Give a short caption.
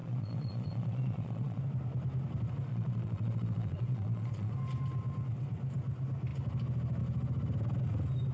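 Motorcycle engine of a motorized tricycle running steadily on the move, heard from inside the sidecar cab.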